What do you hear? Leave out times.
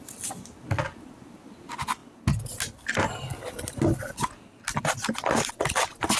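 Unboxing a trackball: a cardboard box, plastic packaging and paper leaflets being handled, rustling and scraping with irregular clicks and knocks.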